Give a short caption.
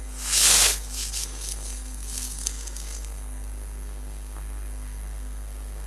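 Steady low electrical mains hum on the recording.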